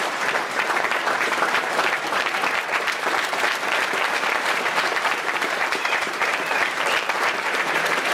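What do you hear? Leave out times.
Audience applauding, a dense sustained clapping that keeps going without a break.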